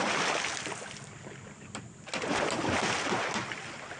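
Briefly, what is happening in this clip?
Two swells of water splashing.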